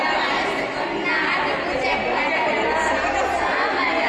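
A group of students chattering, many voices talking over one another at once with no single speaker standing out.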